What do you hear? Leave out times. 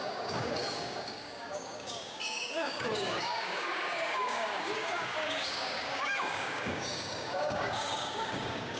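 Basketball game sound in a reverberant gym: the ball bouncing on the wooden court under players, coaches and spectators calling out.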